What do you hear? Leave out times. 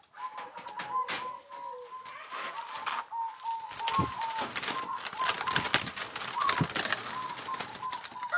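Zebra doves (perkutut) cooing, many short, clear, repeated coos overlapping.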